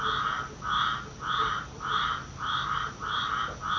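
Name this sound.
frog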